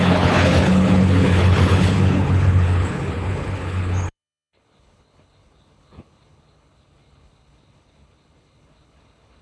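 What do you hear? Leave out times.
A JR Shikoku 2700 series diesel train passing close by.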